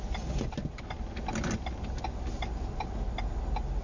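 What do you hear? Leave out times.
Low steady rumble of a car stopped on a highway, heard from inside its cabin.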